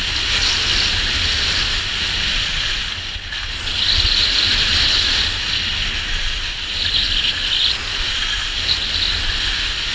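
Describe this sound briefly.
Wind rushing over a GoPro's microphone during a downhill ski run, with a low rumble, and skis hissing and scraping over packed snow. The rushing swells and eases a little.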